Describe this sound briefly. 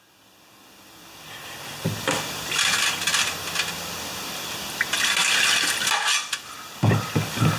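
A compressed-air blow gun gives a quick run of short hissing blasts through a plugged Tecumseh carburetor body, clearing its blocked passages. Longer steady hisses of air and aerosol carburetor cleaner being sprayed into it follow.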